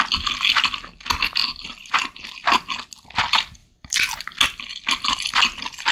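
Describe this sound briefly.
Close-miked chewing of soft instant noodles and sliced beef: wet, clicky mouth sounds in long runs with short breaks.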